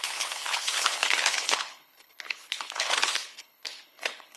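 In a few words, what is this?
food packaging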